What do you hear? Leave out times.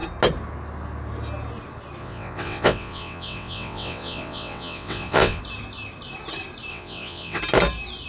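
Kitchen knife cutting tomatoes on a stainless steel plate.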